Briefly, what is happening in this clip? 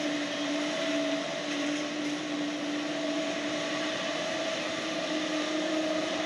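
Pratt & Whitney PW4000-series turbofan on a Boeing 777 starting up. It makes a slightly hard mid-range growl that rises slowly and steadily in pitch as the engine's revs climb.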